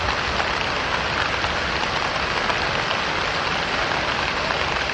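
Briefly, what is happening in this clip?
Steady, unbroken rush of water: a swollen flood torrent pouring past, with rain falling.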